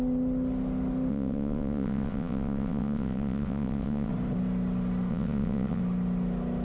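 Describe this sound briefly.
Modified 2006 Corvette Z06's 7.0-litre LS7 V8 running at road speed, heard from inside the cabin.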